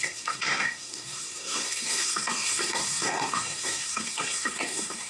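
Chopped vegetables and freshly added tomato sizzling in hot oil in a kadai while a wooden spatula stirs and scrapes them around the pan. There is one sharp knock a little under half a second in.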